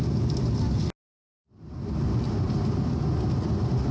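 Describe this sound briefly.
Steady low rumble of an Airbus A330-300 passenger cabin in flight.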